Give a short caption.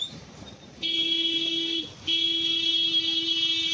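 Busy street traffic with motorcycles going by, and vehicle horns sounding: a couple of short toots.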